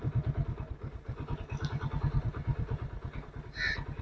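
A vehicle engine idling, with a steady fast low pulsing. A brief high chirp comes near the end.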